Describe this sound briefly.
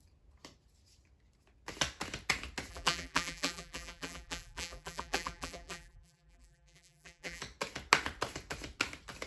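A deck of tarot cards being shuffled and handled on a table: long runs of quick card clicks and flutters in several bouts, with short pauses between them.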